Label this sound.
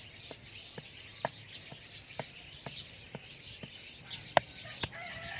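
cleaver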